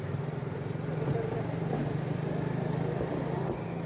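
Motorodillo rail cart's engine running steadily, with a few sharp clicks in between.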